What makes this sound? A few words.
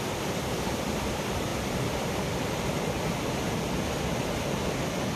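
waterfall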